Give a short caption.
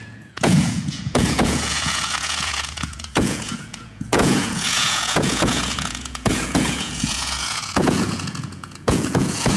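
Aerial fireworks shells going off in a display: a dozen or so loud bangs at uneven intervals, with crackling between them.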